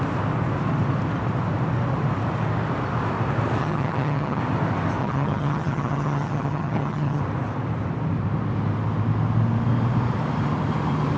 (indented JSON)
{
  "title": "Av Calle, Bogotá, Colombia - Main street in North Bogota",
  "date": "2021-05-18 18:00:00",
  "description": "Main street of North Bogotá, this place has a busy environment, it's a road where cars, motorcycles, buses and people who pass by. You can hear the engines, braking, whistling of each passing vehicle, you can also feel how they pass in different directions. Recorded at 6pm with a zoom h8 recorder with stereo microphone, xy technique.",
  "latitude": "4.70",
  "longitude": "-74.04",
  "altitude": "2555",
  "timezone": "America/Bogota"
}